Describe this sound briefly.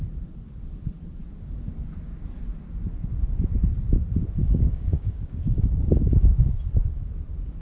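Wind buffeting the microphone: an uneven low rumble that swells and fades.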